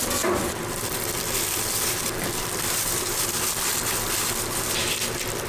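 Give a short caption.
Kitchen knife slicing through a kimbap roll.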